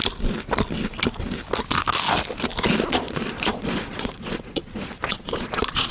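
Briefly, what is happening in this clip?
Irregular crunching and crackling made of many small sharp clicks.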